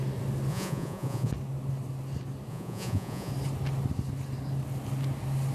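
A steady low hum, with a few faint clicks.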